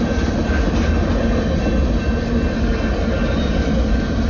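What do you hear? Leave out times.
Norfolk Southern freight train's tank cars and boxcars rolling steadily past, a continuous rumble of steel wheels on rail with some clickety-clack over the rail joints.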